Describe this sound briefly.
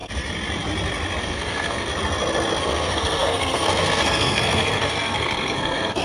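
Live steam Regner Lumberjack garden-scale locomotive running with its train, a steady hiss of steam mixed with the noise of the cars rolling along the track.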